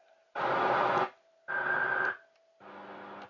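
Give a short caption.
Saab S-950 car radio made by Clarion, tuning across medium-wave and long-wave AM: bursts of static hiss that cut out between them as the frequency steps, about five in all.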